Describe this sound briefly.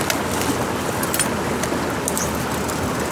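Machete blade scraping and chipping at a wooden stake.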